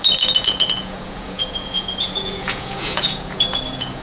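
Billiard balls striking the small skittle pins in the centre of a carom table: a quick cluster of sharp clicks with a high ringing note, then a few lighter clicks and short rings as the pins are handled and set back up.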